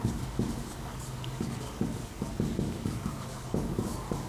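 Marker pen writing on a whiteboard: a run of short, unevenly spaced taps and strokes as a word is written out.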